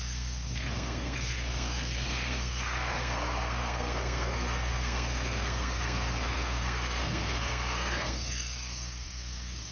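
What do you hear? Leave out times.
Spray foam gun spraying 2-pound closed-cell polyurethane foam: a steady hiss of the foam leaving the nozzle, with a steady low hum underneath.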